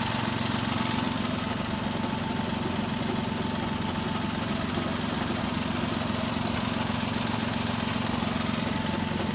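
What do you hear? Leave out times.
Mitsubishi MT205 compact tractor's three-cylinder diesel engine running steadily.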